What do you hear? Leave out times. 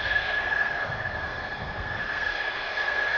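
General Electric F110 turbofan of a Mitsubishi F-2 fighter idling on the ground: a steady high-pitched whine over an even jet hiss.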